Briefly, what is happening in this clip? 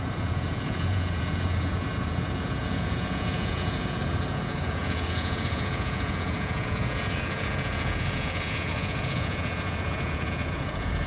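A boat's engine running with a steady low drone and a few steady humming tones above it.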